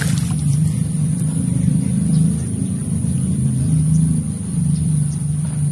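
A hooked Nile tilapia splashes at the surface right at the start, over a steady low rumble like a motor running that continues throughout.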